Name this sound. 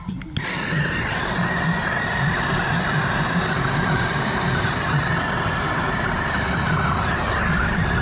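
gas torch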